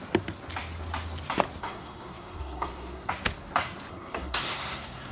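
Scattered light clicks and taps, a dozen or so at irregular intervals, over a faint low rumble. About three-quarters through, a steady hiss sets in suddenly.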